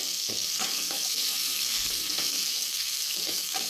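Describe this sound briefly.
Chopped onions sizzling as they fry in hot oil in a nonstick pan, with the ladle scraping and clicking against the pan as they are stirred.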